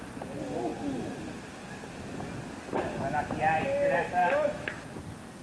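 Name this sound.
knock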